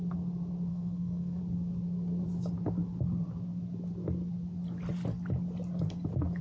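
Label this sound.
boat motor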